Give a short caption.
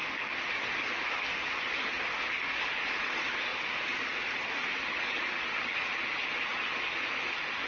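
Pork shoulder steaks sizzling steadily as they shallow-fry in oil in a frying pan, with a fine crackle of spitting fat running through the hiss.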